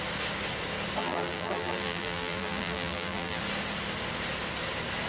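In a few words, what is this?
sawmill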